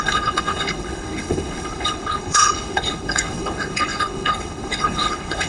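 A metal fork stirring flour and salt in a glass Pyrex dish: faint scrapes and light ticks of metal on glass, with one sharp clink about two seconds in.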